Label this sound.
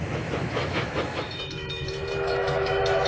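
steam whistle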